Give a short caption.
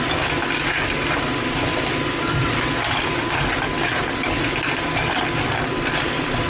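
Silicone spatula stirring spinach and mixed vegetables in a nonstick skillet: irregular soft scrapes and small clicks against the pan over a steady low hiss.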